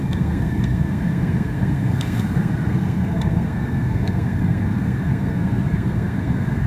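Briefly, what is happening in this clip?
A car's engine idling, a steady low rumble heard from inside the cabin, with a few faint high ticks.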